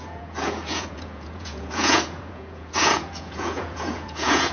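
A man slurping thick, soupless noodles in several loud, noisy pulls about a second apart.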